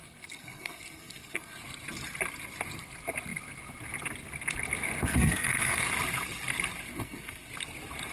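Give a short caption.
Water lapping and splashing against a sea kayak's hull as it is paddled, with wind on the microphone.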